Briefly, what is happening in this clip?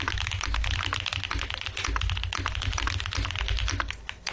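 Fast, continuous typing on a Graystudio Space80 mechanical keyboard fitted with lubed C3 Banana Splits linear switches, a polycarbonate plate and GMK keycaps.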